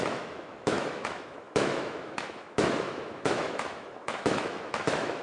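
Aerial fireworks heard at close range from the firing position: a rapid series of sharp bangs, about two a second, each trailing off before the next.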